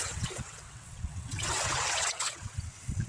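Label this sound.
river water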